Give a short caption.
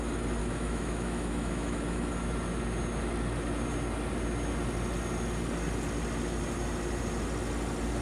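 Heavy rotator tow truck's diesel engine running steadily while its boom holds and positions a tall bell-tower pillar.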